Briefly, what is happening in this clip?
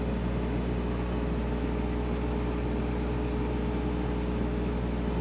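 Steady hum and hiss of running aquarium equipment: an air pump feeding a bubbling sponge filter.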